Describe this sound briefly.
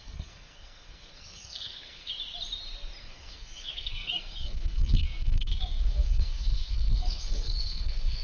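Forest ambience: several birds chirping and singing.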